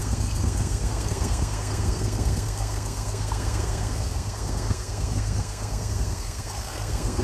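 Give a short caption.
A motor cruiser's engine running steadily at low canal-cruising speed: an even, low hum with a wash of noise above it.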